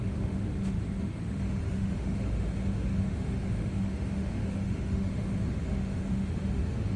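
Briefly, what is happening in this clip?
Steady cabin noise of a Boeing 777-200ER during pushback: an even rush of air with a constant low hum.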